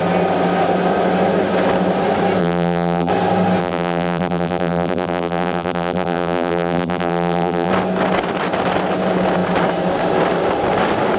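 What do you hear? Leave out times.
The engines of a 900 hp rigid inflatable boat running steadily at speed, a constant drone over the rush of churning wake water.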